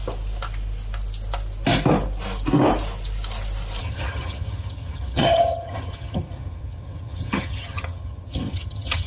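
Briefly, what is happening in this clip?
Silicone spatula stirring and scraping buttery biscuit crumbs in a glass bowl, a faint gritty scraping.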